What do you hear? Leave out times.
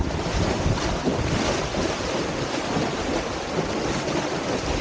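Wind buffeting the microphone over rushing, splashing water as a Windsurfer LT sailboard skims fast through chop.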